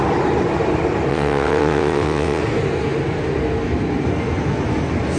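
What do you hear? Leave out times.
A class 41 (060-EA) electric locomotive and its passenger coaches rolling past at close range, a loud steady rumble of wheels on rail.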